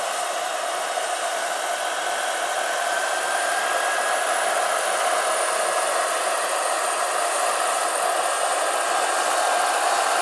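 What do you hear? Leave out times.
Small gas-turbine engine and coaxial rotors of a 1/5-scale RC Kamov Ka-32 model helicopter in flight: a steady high whine over the rush of the rotor blades, growing steadily louder as the helicopter comes closer.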